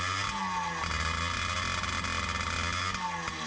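Yamaha PW50's 49 cc two-stroke single-cylinder engine running as the throttle is blipped, the revs rising and falling twice. It runs well on its first start after a rebuild.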